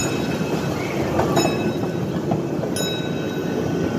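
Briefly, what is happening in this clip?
A small amusement-park ride train running.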